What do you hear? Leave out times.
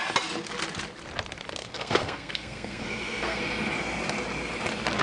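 Mushroom substrate wet-bagging machine cycling through fills: pneumatic cylinders snap its square knife valves open and shut, and pelletized substrate and water drop into plastic grow bags.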